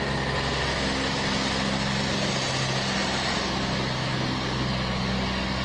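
A steady, low mechanical hum holds evenly throughout, like a motor running at a constant speed.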